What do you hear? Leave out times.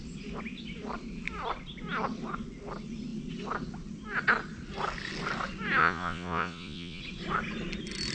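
A chorus of frogs croaking steadily, with many short bird calls over it.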